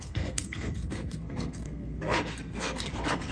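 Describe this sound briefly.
Wet, sticky sourdough dough being pressed and tucked under by hand in a bowl. It makes a run of soft, irregular sticky clicks and squelches as the fingers work it.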